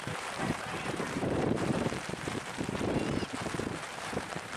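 Steady heavy rain falling, an even hiss of drops, with a few brief high-pitched shouts in the distance.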